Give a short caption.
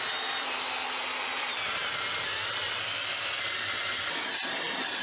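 Cordless drill spinning a wire-brush wheel against a cast-iron cylinder head.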